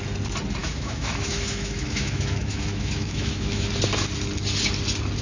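Steel rebar being handled and joined on a pile cage: irregular sharp metallic clinks and crackles, several a second, over a steady low machine hum.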